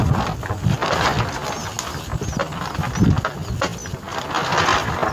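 Rustling and scratching as a small mother bird shifts over her chicks in a twig-and-grass nest, with irregular clicks and a few faint, short high chirps in the middle.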